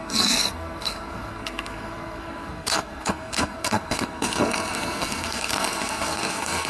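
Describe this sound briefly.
Stick (MMA) welding arc from a repaired Telwin inverter welder at 60 amps. A few short crackles as the arc is struck.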